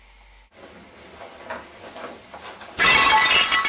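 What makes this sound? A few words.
crash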